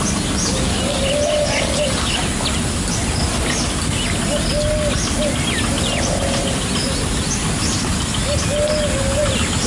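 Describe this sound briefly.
Birds calling.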